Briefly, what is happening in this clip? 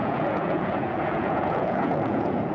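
F-18 Hornet fighter jet's twin turbofan engines heard in flight: a loud, steady, dense rush of jet noise that swells gently a few times.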